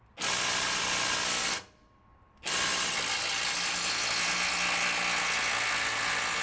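Cordless impact driver with an 18 mm socket running on the top mounting bolt of an old Fox shock absorber, loosening it for removal: a short run about half a second in, a brief pause, then a longer steady run from about two and a half seconds in.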